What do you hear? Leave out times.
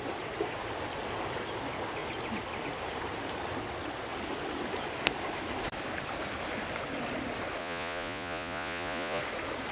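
River water flowing steadily over a shallow riffle, a constant even rush. A few short sharp clicks stand out now and then.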